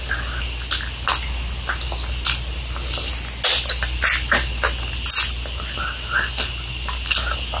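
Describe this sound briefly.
Close-up mouth sounds of eating with the hands: scattered wet smacks and clicks while chewing a mouthful of soup and goat meat.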